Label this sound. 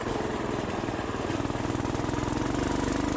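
mini bike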